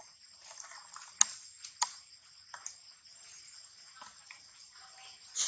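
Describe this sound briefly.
Steady high-pitched drone of insects.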